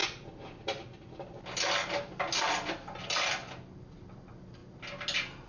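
A handful of faint metallic clinks and scrapes from nuts, bolts and hand tools being handled against the sheet-steel housing of a chipper shredder as it is fastened back together.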